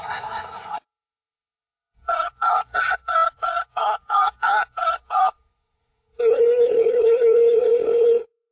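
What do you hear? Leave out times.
Telephone keypad touch-tones: about a dozen quick two-tone beeps, as if a number is being dialed.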